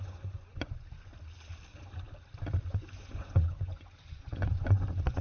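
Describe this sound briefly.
Double-bladed paddle strokes and water sloshing along a kayak's hull, picked up through a camera mounted on the kayak.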